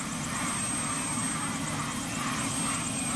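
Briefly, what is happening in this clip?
Bell 206 helicopter's turbine engine running steadily on the ground, with a steady high whine over the noise of the engine and rotor.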